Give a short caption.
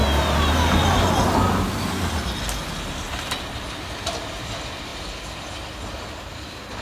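Single-car Eizan Electric Railway 700 series electric train running away along the track. A heavy rumble.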